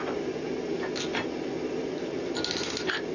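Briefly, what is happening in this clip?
Hand hammer striking hot wrought iron on a steel anvil while an axe head is forged. It opens with a fast run of light blows.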